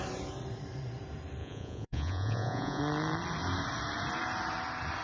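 Off-road SUV engine running, then revving hard under load as it ploughs through deep snow. After a sudden cut about two seconds in, the engine pitch climbs steeply and stays high.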